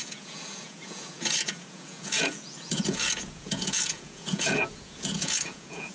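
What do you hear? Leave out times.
Hand ratchet with a 15 mm socket clicking in short runs of strokes while loosening the rusty front sway bar bushing bracket bolts, with odd metal knocks of tool on bracket.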